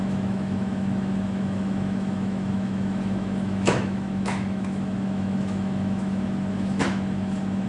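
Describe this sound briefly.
Steady mechanical hum of a running motor, with a few sharp knocks and clicks scattered through it.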